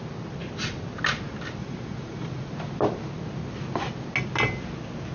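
Light kitchen handling sounds of utensils and a plate while a dish is garnished: two soft scrapes about half a second in, a sharp tap about two and a half seconds in, and a few lighter clicks near the end.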